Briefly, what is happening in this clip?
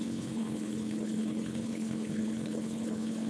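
A few light clicks as the ignition key is worked.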